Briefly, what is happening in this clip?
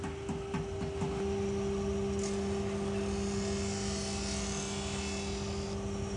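Electric lathe motor running with a steady hum while an aluminium pot spins on its spindle.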